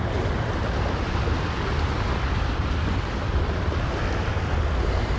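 Steady wind rumbling on the microphone over the wash of surf.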